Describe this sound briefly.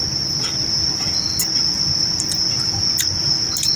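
A steady high-pitched insect chorus, with irregular crunches as a Pringles crisp is chewed.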